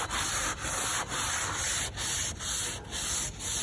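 Hand sanding with sandpaper on the mahogany-veneered key cover of a piano, stripping the old black finish. Steady back-and-forth strokes, about two a second.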